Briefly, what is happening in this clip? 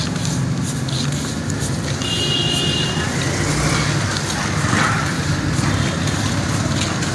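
Steady low rumble of street traffic mixed with the scrape of a metal stirrer through hot sand and corn kernels in an iron roasting pan.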